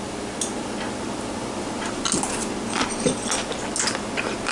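A person eating cucumber salad with chopsticks: faint scattered clicks and crunches start about two seconds in, after a quiet moment.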